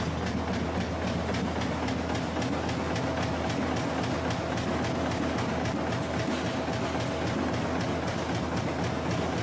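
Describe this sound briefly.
Flexo printing and die-cutting machine for paper-cup blanks running: a steady, fast, even mechanical clatter from the punching press and rollers.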